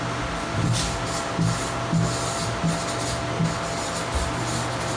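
Stylus tapping and scratching on an interactive whiteboard screen as words are written, a few faint soft strokes spaced about a second apart over a steady low hum.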